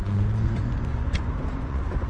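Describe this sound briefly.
Handling noise while a dashcam power cable is worked behind a car's plastic interior trim: a steady low rumble with a few sharp clicks and taps of plastic.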